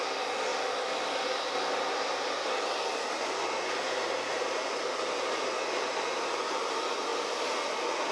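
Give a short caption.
Handheld hair dryer with a concentrator nozzle blowing steadily, as wet hair is blow-dried over a round brush.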